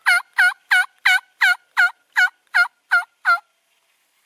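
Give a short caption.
Wild turkey yelping: one call.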